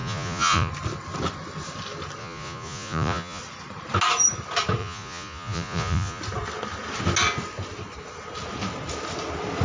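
Rubber inner tube being worked by hand into a tractor tyre on its steel rim: rubbing and scraping of rubber, with four sharp knocks spread through.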